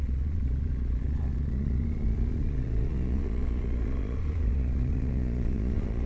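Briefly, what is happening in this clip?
BMW GS motorcycle engine under way.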